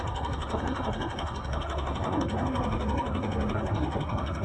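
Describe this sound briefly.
Indistinct talking in the background, with no words clear, over a steady hiss.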